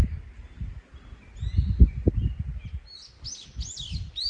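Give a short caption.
A songbird calling in the woods: a few thin whistles.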